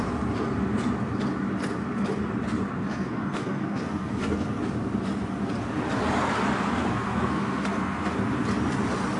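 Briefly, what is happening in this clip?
Horse-drawn tram car rolling along its street rails.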